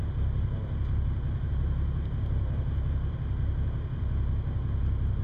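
Prawn beam trawler's engine running steadily, a low, even rumble.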